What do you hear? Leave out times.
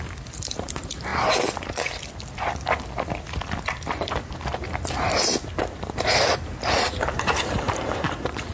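Close-up eating sounds.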